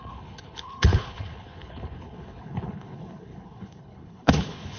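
Aerial firework shells bursting: two loud sharp bangs about three and a half seconds apart, with quieter pops and crackles between them.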